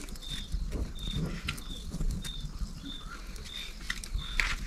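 Small wood fire crackling with scattered sharp pops as a snake's skin is singed over the embers. A short high chirp repeats about every 0.7 seconds behind it.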